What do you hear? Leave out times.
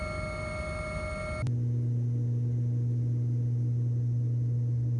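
Engine and wind noise of a sea search. First a helicopter cabin's steady engine whine with several high tones over rotor noise.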